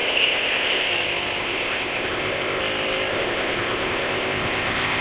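Motor scooter engine running steadily under way with road noise, heard from the rider's seat. The engine hum sags slightly in pitch.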